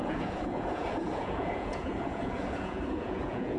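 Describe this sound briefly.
CAF FE-07 metro train running at speed, heard from inside the driver's cab: a loud, steady rumble of steel wheels on the rails.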